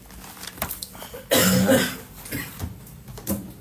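A man coughs once, a single harsh cough about one and a half seconds in, with a few faint clicks before and after.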